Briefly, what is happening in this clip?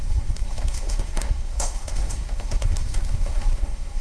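Typing on a computer keyboard.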